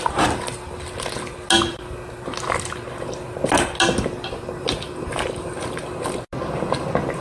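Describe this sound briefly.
A cooking utensil knocking and scraping against a stainless steel pot as napa cabbage outer leaves are turned over in the water.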